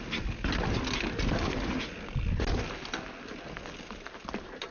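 Mountain bike rolling over a rocky trail: tyres and frame clattering, with three heavy thumps in the first three seconds, then quieter rolling noise.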